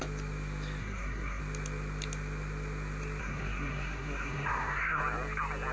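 Steady hiss from a software-defined receiver's single-sideband audio output, with a ham operator's voice from the received signal coming through faintly near the start and again about a second before the end, not yet fully tuned in.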